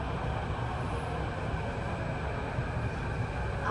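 Kawasaki–CRRC CT251 metro train heard from inside the carriage: a steady low rumble of the train running slowly into a station.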